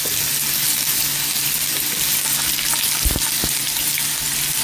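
Wooden spoon stirring a steaming, simmering pot over a steady sizzling hiss, with a few knocks of the spoon against the pot in the second half.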